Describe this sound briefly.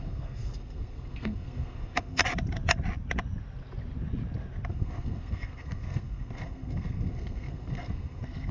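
Wind rumbling on the microphone and water lapping around a small drifting fishing boat.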